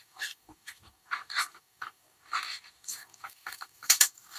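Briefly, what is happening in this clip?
Handling noise from a power bank's battery pack: irregular light clicks of the plastic cell holder and scratchy rustling as the green insulating paper over the cells is peeled back.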